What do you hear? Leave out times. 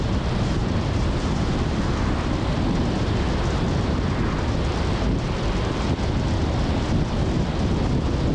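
Steady road noise of a car driving: an even, low rumble of tyres and engine with no changes.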